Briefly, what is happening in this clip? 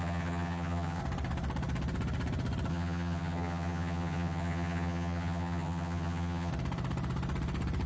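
Fishing boat's engine running steadily with a fast, even knocking beat.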